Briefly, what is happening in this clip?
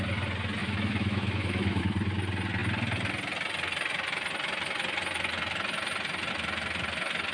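Isuzu 4BE1 four-cylinder diesel engine running steadily with a fast, even diesel clatter.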